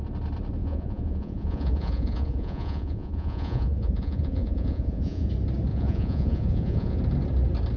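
Bus engine running as heard on board, a steady low hum with scattered rattles and clicks; it grows louder toward the end as the engine works harder.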